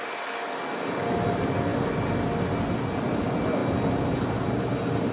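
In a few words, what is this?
wind noise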